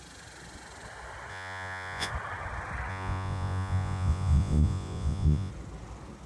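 A golf club chipping a ball out of heavy rough: one sharp click about two seconds in. Around it, wind rushes and buffets the microphone in low gusts that are loudest around the middle.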